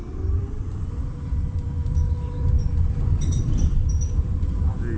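Inside a moving city bus: a steady low rumble of the engine and road with a held whine, growing louder about two seconds in as the bus picks up speed, and a few brief high squeaks or rattles around the middle.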